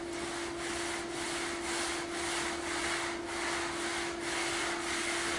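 A cloth rag rubbing oil into a wooden worktop board in back-and-forth strokes, about two a second, while wiping on a second coat of oil finish. A steady hum runs underneath.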